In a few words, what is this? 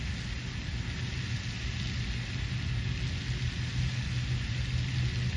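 ambient noise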